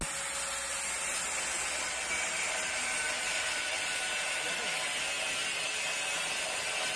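Handheld angle grinder running steadily against the steel front crossmember of a Kia Cerato, grinding into the damaged metal with a continuous high, hissing grind.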